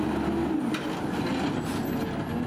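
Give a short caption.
Natural-gas engine of a McNeilus ZR automated side-loader garbage truck revved hard and held high while the hydraulic arm grabs, lifts and dumps carts. The engine pitch rises and falls again and again, with scattered knocks of the arm and carts.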